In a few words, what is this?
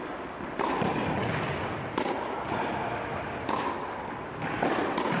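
tennis racket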